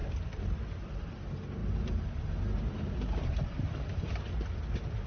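Four-wheel-drive vehicles crawling slowly over a rocky, wet riverbed: a low engine rumble with occasional sharp knocks and crunches of tyres on stones.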